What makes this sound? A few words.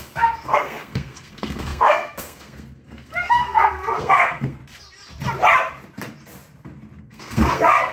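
dog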